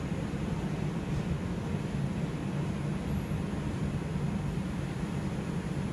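Steady low rumble inside an R142 subway car running at speed between stations: wheels on rails and running gear, heard from inside the car.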